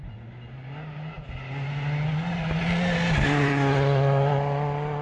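Rally car engine accelerating hard up the stage toward the listener, rising in pitch between gear changes and growing louder to a peak about three to four seconds in.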